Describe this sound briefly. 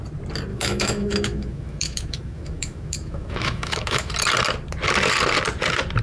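Coloured pencils and paper being handled and put away.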